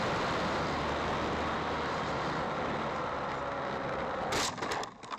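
Model plane's motor and propeller running with wind rushing past the belly-mounted camera, then about four and a half seconds in a sudden loud thump and a few rattling knocks as it hits the sand in a harsh landing, after which the running noise falls away.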